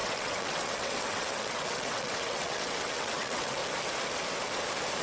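Boiling hot spring bubbling, a steady watery hiss.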